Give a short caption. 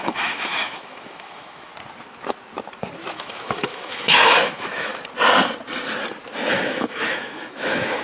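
A climber's effortful breathing and short vocal grunts on hard moves, broken by scattered sharp knocks and scuffs of contact close to the camera.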